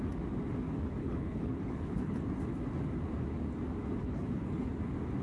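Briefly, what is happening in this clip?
Steady cabin noise of an Airbus A319-132 in flight, heard from a window seat beside the wing: a loud low rumble of its IAE V2500 turbofan engine and the airflow, with faint steady whines above it.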